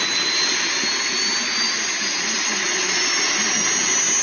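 Miniature jet turbines of a large radio-controlled Boeing airliner model running: a steady rushing hiss with a high whine that slowly rises in pitch.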